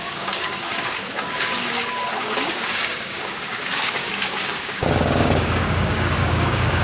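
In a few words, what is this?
boat engine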